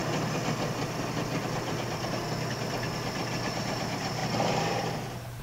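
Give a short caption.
Volkswagen camper van's engine running steadily as the van pulls away.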